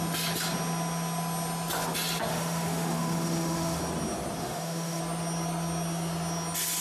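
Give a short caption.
4-axis aluminium-profile CNC machine running with a steady hum.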